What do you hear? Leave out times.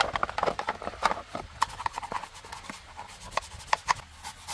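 Hand work with tools and small parts.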